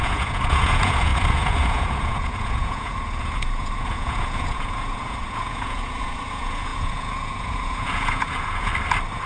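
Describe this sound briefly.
Yamaha XT660Z Ténéré's single-cylinder engine running as the motorcycle rides along a gravel road, mixed with wind buffeting the microphone.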